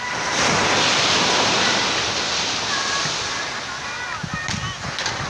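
Steady rushing of surf, with wind on the microphone. About three-quarters of the way in there is one sharp smack, and a fainter one follows half a second later.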